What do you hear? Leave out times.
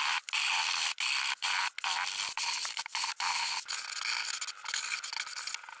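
Hand scraping on a skateboard deck.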